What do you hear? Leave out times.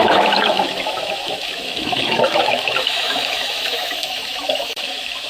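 Scuba diver's regulator exhaust underwater.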